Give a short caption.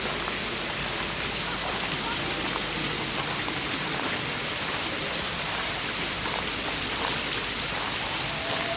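Water from the Residenzbrunnen, a large baroque fountain, falling and splashing steadily into its basin.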